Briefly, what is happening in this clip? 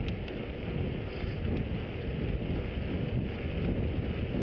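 Wind buffeting the camera microphone of a mountain bike riding at speed on pavement.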